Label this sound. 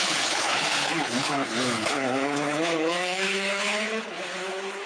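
rally car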